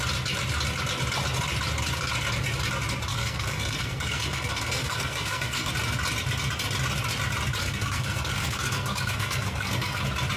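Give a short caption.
1971 Chevrolet Chevelle's V8 engine, fitted with a new Edelbrock Performer intake and Edelbrock carburetor, running steadily.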